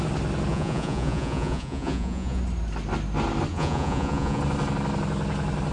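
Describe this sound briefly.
Truck engine running steadily while driving, heard from inside the cab.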